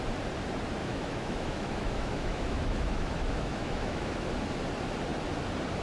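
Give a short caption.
Waterfall pouring over a rock ledge into a pool: a steady, unbroken rush of falling water.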